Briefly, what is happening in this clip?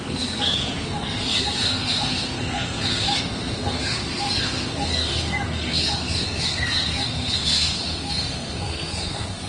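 Many birds chirping and calling together in short, quick phrases.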